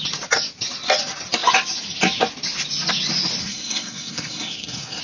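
Irregular light clicks and taps of hands handling wiring and fittings under a scooter, the sharpest a little over two seconds in.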